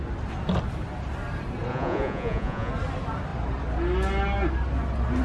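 Javanese cow mooing: a shorter call midway, then a longer one near the end.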